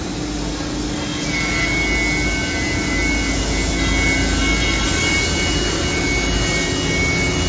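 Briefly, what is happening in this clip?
Holztek HT-1325RBS CNC router running, its router spindle whining steadily over the drone of the machine.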